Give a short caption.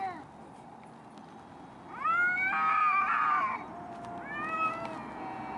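Two cats yowling at each other in a fight.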